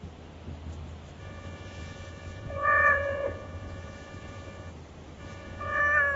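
Calico stray cat meowing twice, about three seconds apart, each meow a short, level call of under a second.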